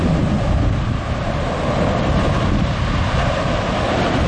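Ocean surf breaking and washing in among jagged shoreline rocks, with wind rumbling on the microphone.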